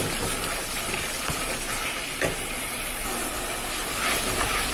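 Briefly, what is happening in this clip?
Thick spice paste frying with a soft, steady sizzle in a pot while being stirred with a wooden spatula, which knocks sharply against the pot a few times. This is the masala being fried down (kashano) over medium heat for a curry.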